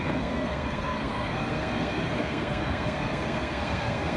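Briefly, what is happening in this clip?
London Underground S Stock train running along the platform and pulling away.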